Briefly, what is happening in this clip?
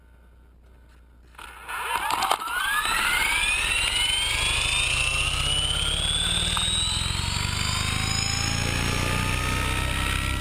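Radio-controlled helicopter heard from on board, starting up.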